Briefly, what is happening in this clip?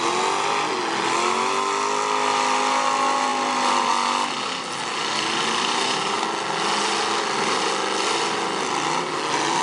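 Several demolition derby cars' engines revving up and falling back over and over as they manoeuvre and ram each other, their pitches overlapping.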